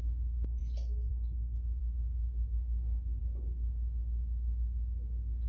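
Steady low background rumble, with a short hiss about half a second in and a few faint ticks.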